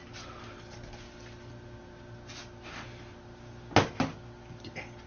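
Chopsticks and a small porcelain dish clinking lightly on a metal worktop while dressed spinach is heaped into the dish. Two sharper knocks come about three and a half seconds in, over a steady low hum.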